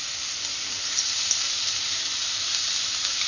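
Chopped onion, carrot, potato and green chillies sizzling steadily in hot oil in an open pressure cooker as they are sautéed. A single sharp knock near the end, from the wooden spoon against the pot.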